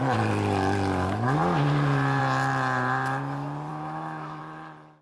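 Lada rally car engine running hard at high revs, its note dipping and climbing back twice early on, then held steady while it fades out near the end.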